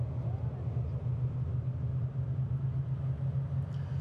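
Speedway saloon car engines running with a steady low drone that neither rises nor falls in pitch.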